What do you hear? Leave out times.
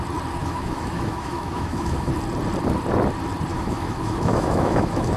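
Steady road and riding noise with a constant faint hum, broken by a few brief knocks.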